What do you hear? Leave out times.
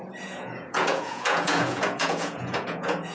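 Gypsum board being handled and fitted.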